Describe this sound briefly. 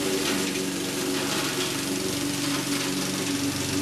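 Honda HR194 push mower's four-stroke engine running steadily while it cuts grass very low.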